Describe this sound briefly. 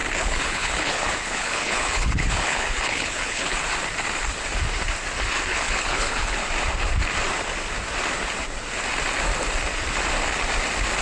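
Skis running fast down groomed, hard-packed snow: a steady scraping hiss of the skis on the snow, with wind buffeting the microphone in low rumbling gusts.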